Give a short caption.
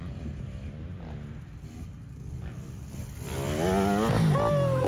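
Off-road dirt bike engines racing past one after another, each revving up loud as it nears and fading as it pulls away.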